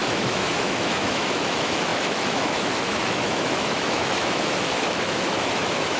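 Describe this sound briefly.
River whitewater rushing steadily through a rapid and its standing wave, a loud, even, unbroken water noise.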